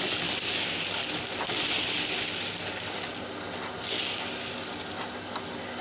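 Old Hoover vacuum cleaner running with a steady hum while its hose sucks ash, soot and bits of unburnt coal out of a miniature steam locomotive's firebox, the debris crackling and rattling through the nozzle in stretches, busiest in the first half.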